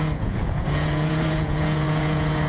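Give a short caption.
Four-cylinder race car engine heard from inside the cockpit while racing around the oval.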